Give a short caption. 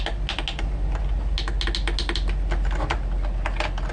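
Keys of a handmade left-hand gaming keypad being pressed rapidly and irregularly, like fast typing: a dense run of clicks, some louder than others, over a faint low hum.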